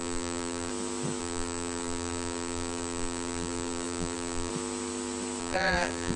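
Steady electrical mains hum with a ladder of evenly spaced overtones. A brief voice sounds about five and a half seconds in.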